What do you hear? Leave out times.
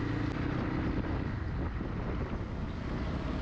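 Motor vehicle on the move, its engine running with a steady rumble and a faint tone that fades in and out.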